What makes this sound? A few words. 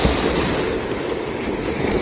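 ocean waves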